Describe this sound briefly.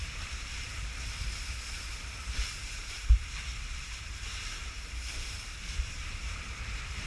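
Wind rushing over the microphone and water hissing under a kiteboard planing across choppy water.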